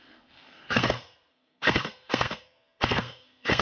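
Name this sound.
airsoft gun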